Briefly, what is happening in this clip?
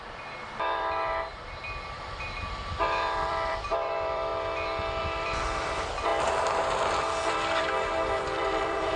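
Passenger train locomotive's multi-chime air horn sounding the grade-crossing warning as the train nears the crossing: two long blasts, a short one.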